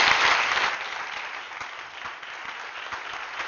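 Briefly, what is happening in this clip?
Audience applauding in a large lecture hall.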